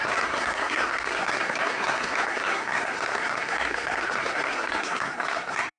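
Audience applauding steadily, then stopping abruptly near the end.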